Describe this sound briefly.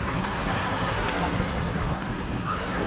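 Steady beach ambience: waves washing ashore, with wind rumbling on the microphone.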